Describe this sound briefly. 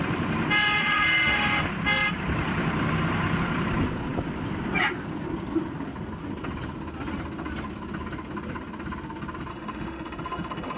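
Sonalika tractor's diesel engine running steadily under way, heard from the driver's seat.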